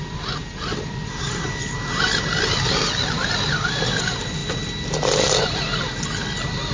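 Electric RC scale crawler trucks creeping over a dirt course, their motors giving a steady high whine. There is a brief scraping rustle about five seconds in.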